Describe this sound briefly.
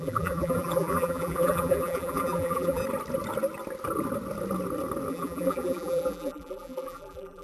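Underwater audio of a scuba diver breathing through a regulator.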